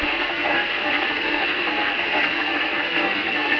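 Benchtop metal lathe running with its chuck spinning: a steady mechanical whir of the spindle and gear train.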